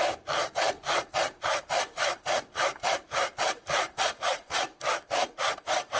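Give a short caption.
A flush-cut pull saw cuts through the bottom of a wooden door jamb in quick, even strokes, its blade riding flat on a tile as a height guide.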